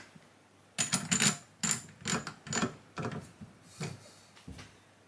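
Drill press's geared chuck being tightened by hand onto a bolt shank: a run of about eight short clicking, grinding strokes of metal on metal, starting about a second in and spread over some four seconds.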